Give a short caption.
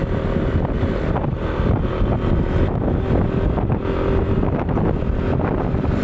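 Wind noise on the microphone of a phone filming from a moving vehicle, over steady road and engine noise.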